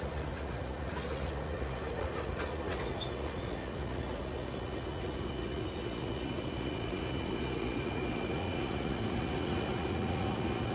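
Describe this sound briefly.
Passenger train cars rolling past on the rails.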